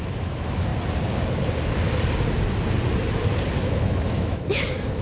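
Strong wind blowing across the microphone, a steady loud low rumble with hiss above it.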